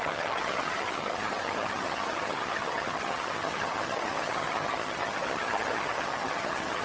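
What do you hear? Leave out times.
A rocky stream rushing and splashing over stones in a steady, even wash of running water.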